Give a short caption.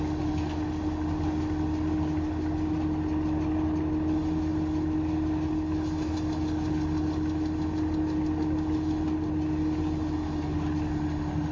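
Vintage threshing machine running steadily as wheat sheaves are fed into it: a constant mechanical hum with one strong steady tone, mixed with the steady running of the tractor engine that drives it by belt.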